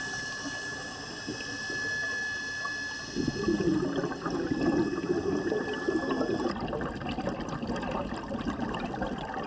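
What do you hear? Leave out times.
Scuba breathing heard underwater through a diver's regulator.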